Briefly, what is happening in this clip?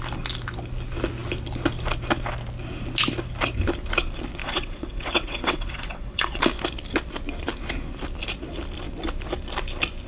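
Close-miked chewing of battered deep-fried lobster tail: crisp crunches and wet mouth clicks scattered throughout.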